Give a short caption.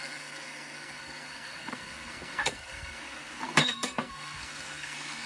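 High-pressure washer running steadily with a low hum, powering a SNIK tandem water-hydraulic wood splitter.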